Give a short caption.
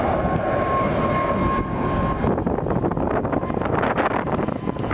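Thai Airways Boeing 777's twin turbofan engines at climb power as the jet passes overhead just after takeoff.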